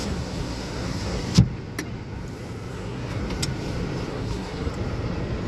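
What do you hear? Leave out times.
Steady low rumble of a car heard from inside the cabin.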